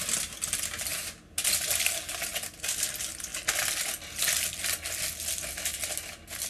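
Aluminium foil crinkling and crackling as hands press and crimp it around a roast, with a brief pause about a second in.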